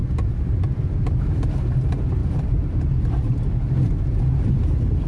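Car driving over a rough, muddy dirt track, heard from inside the cabin: a steady low rumble of engine and tyres, with scattered sharp clicks and knocks.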